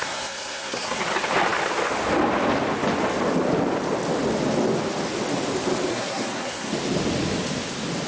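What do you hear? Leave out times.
Heavy rain pouring steadily in a thunderstorm.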